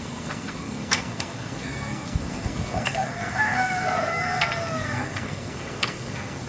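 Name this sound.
rooster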